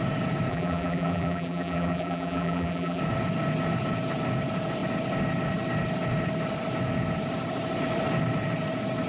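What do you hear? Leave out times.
Helicopter in flight heard from inside the cabin: a loud, steady drone of rotor and engine with several constant whining tones over it.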